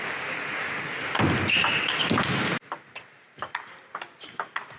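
Hall crowd noise that swells briefly with voices in the first half. Then comes a table tennis rally in a quiet arena, the plastic ball clicking sharply off bats and table several times a second.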